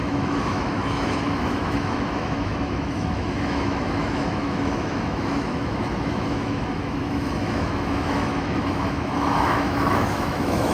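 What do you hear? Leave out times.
Steady machine hum.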